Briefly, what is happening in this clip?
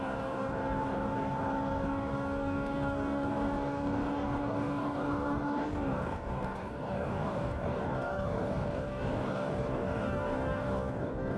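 Yamaha MT-125's single-cylinder four-stroke engine accelerating hard, its note climbing through the gears.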